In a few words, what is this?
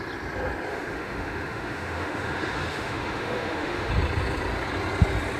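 traffic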